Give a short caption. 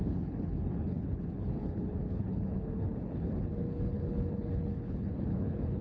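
Steady in-cabin drone of an Airbus A320-214 in flight, its CFM56 engines and the rushing airflow heard from a window seat over the wing.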